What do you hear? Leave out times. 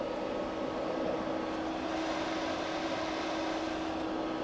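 SMART UX80 projector's cooling fan running steadily during its shutdown cool-down, a whirr with a low hum tone.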